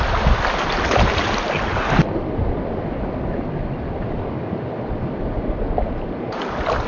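Shallow, rocky mountain creek rushing over stones, a steady splashing hiss. About two seconds in the sound turns duller and muffled, the high hiss dropping away, and it brightens again briefly near the end.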